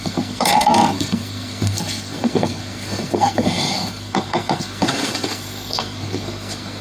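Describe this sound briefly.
Hand food preparation with kitchen utensils.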